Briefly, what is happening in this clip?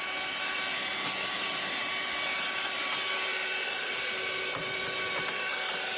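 Handheld vacuum cleaner switched on.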